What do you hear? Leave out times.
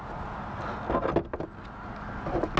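Scattered light knocks and clicks as the soft start module and its wires are handled and set in position inside the opened rooftop RV air conditioner, over a steady rushing noise.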